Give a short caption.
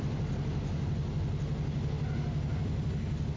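JR East KiHa 40 diesel railcar's engine running with a steady low drone, its pitch drifting slightly.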